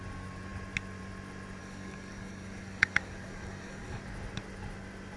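Kymco scooter engine running steadily at cruising speed with a constant low hum under road and wind noise, muffled as if heard through a camera housing. A few sharp clicks cut through, including a quick pair about two and a half seconds in.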